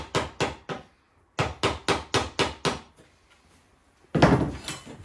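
Timber being worked down by hand instead of with an electric planer: quick, sharp strokes of a hand tool on wood, about six a second, in two runs with a short pause between. A single louder knock comes about four seconds in.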